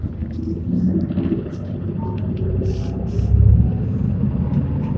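Hino Blue Ribbon city bus (QDG-KV290N1) running, heard from inside the cabin as a steady low diesel rumble. A couple of short hisses come about three seconds in.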